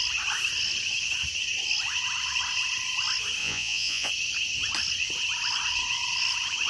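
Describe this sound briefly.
Night chorus of frogs and insects: a steady high-pitched trilling.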